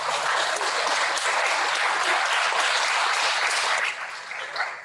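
Congregation applauding, many hands clapping together; the clapping thins out and dies away near the end.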